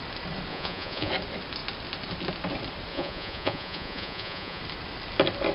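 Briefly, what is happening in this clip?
Kitchen knife dicing Spam on a plastic cutting board: faint, irregular taps and clicks of the blade meeting the board.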